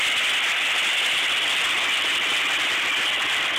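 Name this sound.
tractor engine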